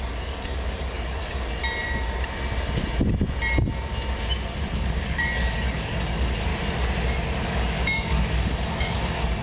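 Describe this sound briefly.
A freight train's three diesel locomotives, a GE Dash 9, a GE Dash 8 and an EMD SD75, pass in turn with a steady low engine rumble. Wheels clatter and click on the rails throughout.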